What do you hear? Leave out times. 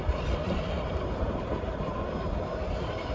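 Traxxas TRX-4 Defender RC crawler driving over rocks: a steady whir from its electric motor and gearing, with tyres grinding on stone.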